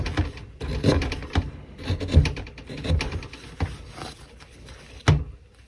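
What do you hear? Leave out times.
Small hand carving tool cutting into basswood: an irregular run of short slicing and scraping cuts.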